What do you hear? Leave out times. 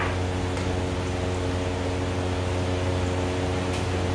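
Steady machine hum with several steady tones.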